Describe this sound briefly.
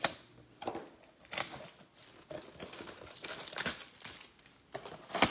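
A cardboard retail box of 2022 Bowman baseball cards being torn open by hand: irregular ripping and crinkling of cardboard and wrapping.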